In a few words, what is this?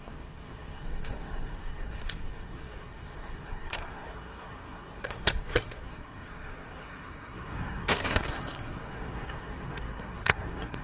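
cookware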